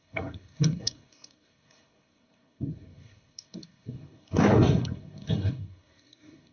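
Heavy wooden door knocking and thudding: several light knocks, then one loud thud a little over halfway through that rings out briefly, and a softer knock after it.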